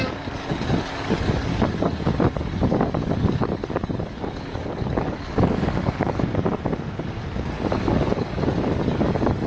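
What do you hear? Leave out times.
Mack truck tractor's diesel engine running at idle under heavy wind buffeting on the microphone.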